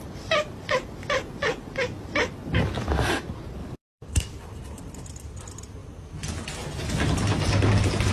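A cat mewing in a quick run of about seven short, high calls. After a break, a steady rushing noise comes in about two-thirds of the way through.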